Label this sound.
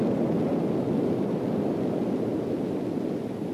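wind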